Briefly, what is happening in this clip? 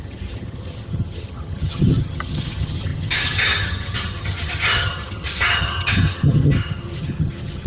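Rubber curry comb scrubbing a miniature horse's coat in short, irregular strokes.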